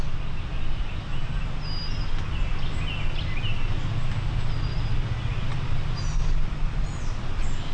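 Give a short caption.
Wind buffeting the microphone with a steady rumble and rushing noise, while small songbirds chirp in short, quick notes in the background.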